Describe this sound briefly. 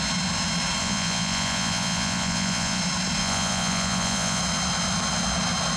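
Pilatus PC-24's Williams FJ44 turbofans running at close range: a loud, steady high whine over a low rumble.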